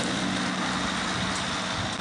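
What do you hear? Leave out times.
A car driving past.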